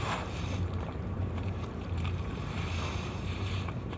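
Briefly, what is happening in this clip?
A boat's engine drones steadily and low, over the rush of water and wind on the microphone.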